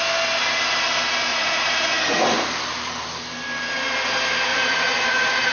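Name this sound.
power drill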